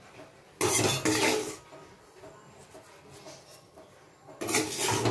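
Metal ladle scraping and clinking against an aluminium pot while stirring fried rice, in two short bouts: one about half a second in and one near the end.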